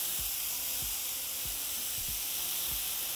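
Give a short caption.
Shredded Oaxaca and cheddar cheese sizzling on a hot comal as more is sprinkled on, a steady, even hiss.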